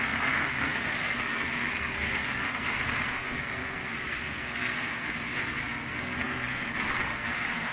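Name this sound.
motorcycle engine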